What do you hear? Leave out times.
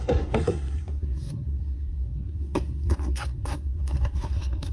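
Handling noise from unboxing: a cardboard box and its foam insert rustling and scraping, with scattered light clicks and knocks as the packed parts are handled, over a low steady hum.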